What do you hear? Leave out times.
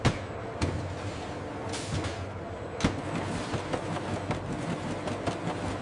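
Factory processing-line machinery running steadily with sharp metallic clanks and knocks.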